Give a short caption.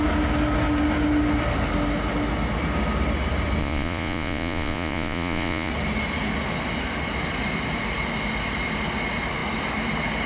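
A freight train passing.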